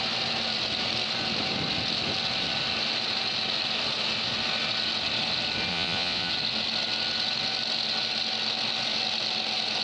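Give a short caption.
Engine of an Inter-Drain 1515 HT tracked chain trencher running steadily, a constant mechanical drone with a hissing upper edge.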